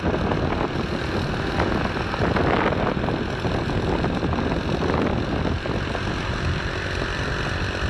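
Steady rumble of a car on the move: engine and road noise, mostly low and continuous, with no break.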